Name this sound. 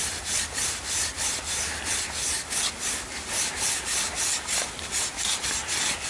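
rag rubbing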